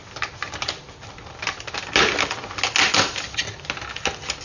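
Cardboard advent-calendar door being pushed open and the item inside pulled out: a run of light clicks and scrapes of card and packaging, with sharper cracks about two and three seconds in.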